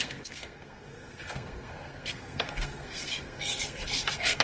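Plastic housing of an 18 V cordless-tool battery pack, built from 18650 cells, being handled and pried apart: scattered small clicks and short scrapes of plastic parts rubbing and knocking against each other.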